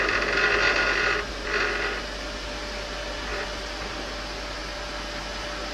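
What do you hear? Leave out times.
Truck-mounted crane working.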